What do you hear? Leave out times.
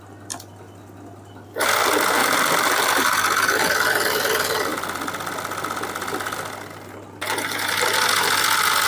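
Sewing machine running for hand-guided machine embroidery, the needle stitching as the hoop is moved by hand.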